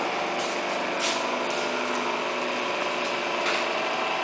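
Riveting machine running with a steady hum, with a sharp click about a second in and another about two and a half seconds later.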